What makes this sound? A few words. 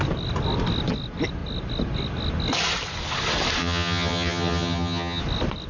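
crickets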